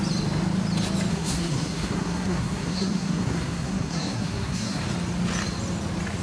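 Outdoor ambience: a steady low drone that slowly fades, with short high chirps every second or so and a few faint clicks.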